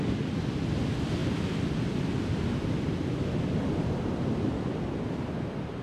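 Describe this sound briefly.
Big ocean waves crashing.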